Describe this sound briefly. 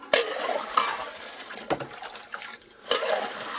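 Milk scooped from a metal pot with a metal bowl and poured through a metal funnel into another pot, splashing again and again. Sharp clinks of the bowl against the pot rims come between the pours.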